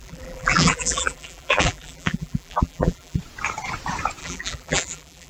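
Nearly quiet, with a few faint scattered clicks and soft rustles of tarot cards being handled.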